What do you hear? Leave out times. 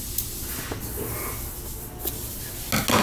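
Scissors cutting packing tape on a cardboard box while the box is handled.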